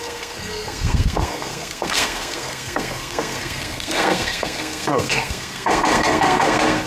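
Spoon stirring and scraping a yogurt gravy in a stainless steel roasting pan as it sizzles and bubbles on the stovetop while it reduces, with a flurry of quick scrapes near the end.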